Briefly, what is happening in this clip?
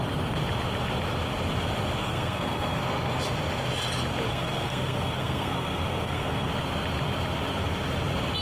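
Steady engine and road rumble heard from inside a moving vehicle.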